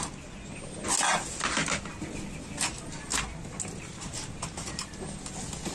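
Light clicks and taps with one brief scrape about a second in: hands handling a picture frame and its hardboard backing.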